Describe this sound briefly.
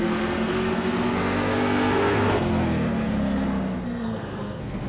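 Car engine held at high revs.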